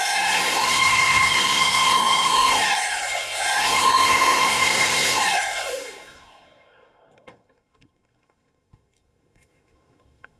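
NTM PropDrive 3536 1800kv brushless outrunner on 6S spinning a 5.5x5.5 Gemfan propeller in a full-throttle thrust run: a high whine climbs and holds at full speed, dips briefly about three seconds in, climbs back, then winds down and stops about six seconds in. A few faint clicks follow near the end.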